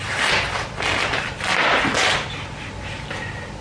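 Kitchen knife cutting through the stem end of a microwaved ear of corn in its husk on a cutting board, in four short strokes over the first two and a half seconds, the third the loudest.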